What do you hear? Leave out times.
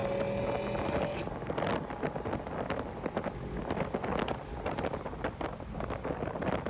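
Chevrolet Silverado pickup's engine and exhaust, through a Borla ProXS muffler, accelerating hard through the gears, heard from inside the cab with the windows down: a climbing engine note broken by gear changes.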